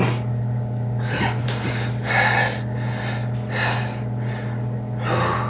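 A person breathing hard from exertion during push-ups, with five forceful breaths about one to one and a half seconds apart.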